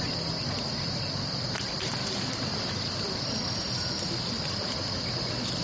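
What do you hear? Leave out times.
Insects calling in a steady, high-pitched drone.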